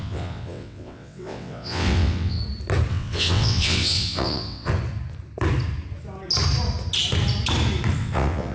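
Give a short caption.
Basketballs bouncing on a gym floor, several balls dribbled at once, giving an irregular run of sharp thumps.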